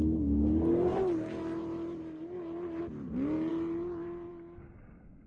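Off-road race vehicle's engine passing close by at speed, revving high. Its note dips briefly about three seconds in and climbs back, then fades away.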